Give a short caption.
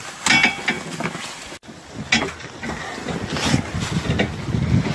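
Boots climbing a metal ladder set against a corrugated steel window-well wall: a run of irregular metallic clicks and knocks.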